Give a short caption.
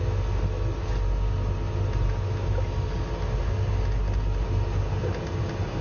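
Tiara 27 sport-fishing boat's engine running steadily: a continuous low hum that does not change in pace.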